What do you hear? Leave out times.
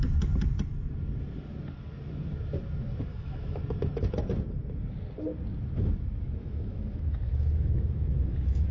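A 50cc scooter engine running with a steady low rumble.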